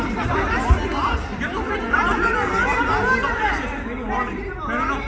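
Several voices chattering and calling at once, not clearly words, with a single short low thump about half a second in.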